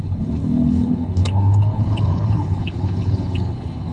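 Car cabin rumble from the engine and road while driving, with a turn-signal indicator ticking evenly, about two to three ticks a second, from about a second in.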